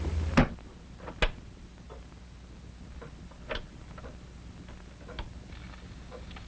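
A low hum stops with a sharp click just under half a second in. A second loud click follows, then scattered, irregular light clicks and knocks.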